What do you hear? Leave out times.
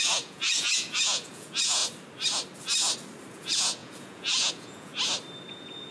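Male satin bowerbird calling at his bower as a female arrives.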